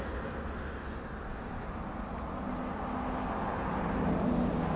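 Motor-vehicle noise in the background: a steady low engine hum over rushing road noise, swelling slightly about four seconds in.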